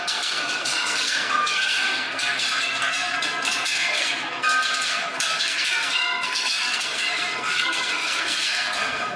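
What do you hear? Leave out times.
A row of large hanging temple bells being struck by many passers-by with small sticks, the strikes coming thick and irregular and overlapping with the bells' ringing.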